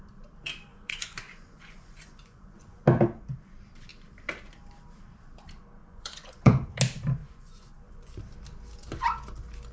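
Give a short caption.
Small kitchen handling sounds: scattered clicks and knocks as small bottles are uncapped, shaken over a plastic yogurt cup and set down on the counter.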